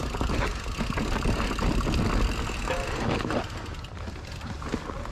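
Mountain bike riding over a rough, rooty trail: a steady low rumble with frequent rattles and knocks from the tyres and frame, a little quieter from about three and a half seconds in.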